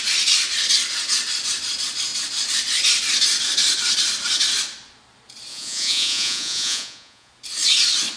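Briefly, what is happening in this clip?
A small block rubbed rapidly back and forth over the face of a sharpening stone.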